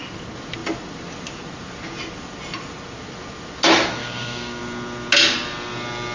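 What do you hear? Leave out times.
Benchtop lever-operated resistance spot welder making four spot welds on stainless steel sheet.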